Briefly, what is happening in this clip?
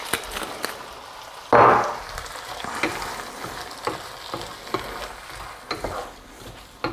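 Tomato-based chilli sauce sizzling in a hot frying pan as it is stirred with a wooden spatula.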